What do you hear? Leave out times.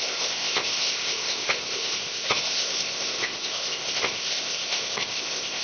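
Circular sock-knitting machines running: a steady high-pitched hiss with frequent small irregular clicks from the needles and cams.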